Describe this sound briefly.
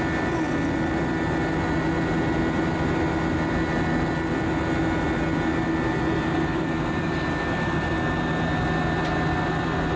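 Steady cabin noise inside an Airbus A320 airliner.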